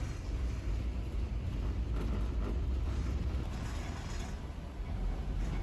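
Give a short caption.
A 71-407-01 low-floor tram in motion, heard from inside the car: a loud, steady low rumble of wheels on rail and running gear.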